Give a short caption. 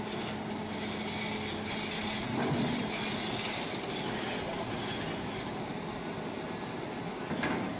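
Tracked hydraulic excavator running under load as its bucket pushes a huge quarry stone block onto a dump truck's steel bed: a steady engine hum under a high grinding noise that swells and fades, with a few sharp knocks.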